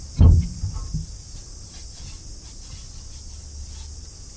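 Steady, high-pitched chirring of insects, with two dull thumps in the first half second, the second one louder.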